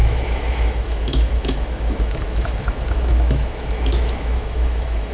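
Typing on a computer keyboard: scattered key clicks at uneven intervals.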